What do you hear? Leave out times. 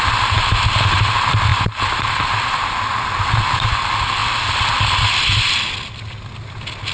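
Wind rushing over a helmet camera's microphone during a parachute descent under an open canopy. Gusty low buffeting and knocks come through in the first part; after a quieter stretch the wind settles into a steadier, louder hiss.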